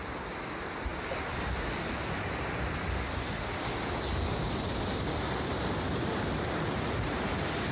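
Ocean surf washing steadily, with wind on the microphone.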